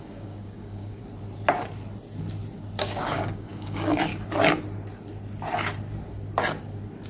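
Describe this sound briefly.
A plastic spatula stirring thick sambal in a non-stick frying pan, with irregular short scrapes and taps against the pan, about a dozen in all. A steady low hum runs underneath.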